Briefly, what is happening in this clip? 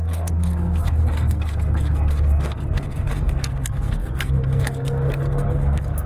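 Close-up handling of paper: rustling and many small clicks and scrapes.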